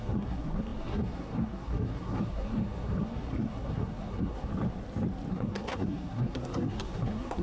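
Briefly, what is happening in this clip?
Hurricane wind and heavy rain: a loud, dense, steady rush with a low rumbling buffet that never lets up.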